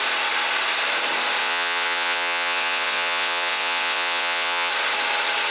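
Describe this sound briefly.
Steady cabin noise of a Cessna 172 in flight: the engine and propeller running evenly under power, with rushing air, holding one steady pitch throughout.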